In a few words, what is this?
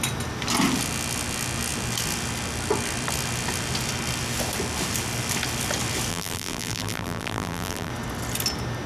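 neon transformer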